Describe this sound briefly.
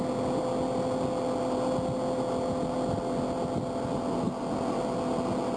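Outboard motor running steadily at planing speed while towing riders.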